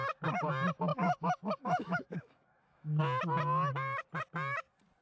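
Goose honking and clucking in fast, loud runs: a quick string of calls, a short break, then another burst that stops about half a second before the end.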